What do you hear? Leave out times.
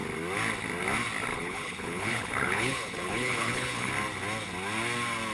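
Honda TRX250R quad's two-stroke single-cylinder engine under way, its revs rising and falling again and again with the throttle.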